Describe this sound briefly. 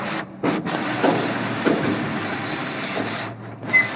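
John Deere 6900 tractor's six-cylinder diesel engine running, heard from inside the cab, with frequent sharp clicks and knocks.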